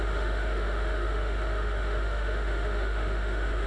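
Viper 200 motorcycle's single-cylinder engine running steadily at cruising speed, heard from the rider's seat with a steady wind rumble on the microphone.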